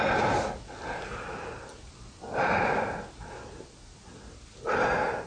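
A person breathing heavily close to the microphone: three breaths, each a louder rush of air followed by a softer one.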